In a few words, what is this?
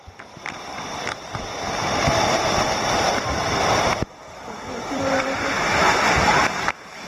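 water fountain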